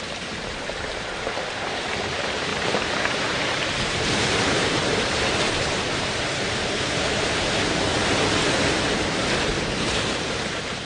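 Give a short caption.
Ocean surf: a rushing wash of noise that swells and fades slowly, with two louder swells.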